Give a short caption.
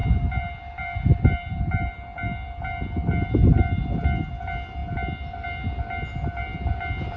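Japanese level-crossing alarm ringing steadily while a Tobu line train rolls over the crossing.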